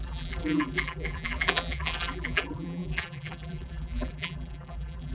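Scattered light clicks and taps of rulers and pencils on plastic-topped school desks, over a steady low hum and faint, broken classroom voices.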